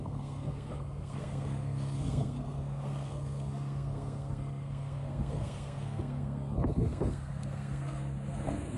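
Steady low drone of the engine of the boat pushing the barge, over wind noise on the microphone and water washing past the hull. A brief louder rush of noise comes about six and a half seconds in.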